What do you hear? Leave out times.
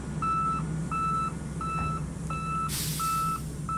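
Garbage truck backup alarm beeping at a regular pace over a low, steady truck engine idle.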